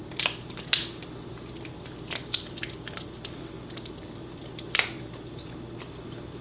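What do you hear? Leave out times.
Pembroke Welsh Corgi chewing a dried Angus beef tendon treat: irregular sharp crunches and gnawing clicks, some in quick clusters, over a steady low hum.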